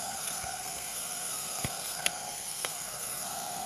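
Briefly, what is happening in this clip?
A 3-in-1 hot air brush (hair dryer brush) running steadily as it is drawn through hair: a constant hiss of blown air over a faintly wavering motor hum. A few brief clicks sound here and there.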